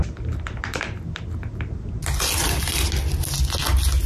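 Crinkly packaging rustling and crackling as it is handled and opened: a few soft clicks at first, then steady crinkling from about two seconds in. At the very start a loud rumble cuts off abruptly.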